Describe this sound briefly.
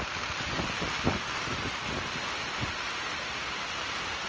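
A long string of firecrackers going off in a dense, unbroken crackle.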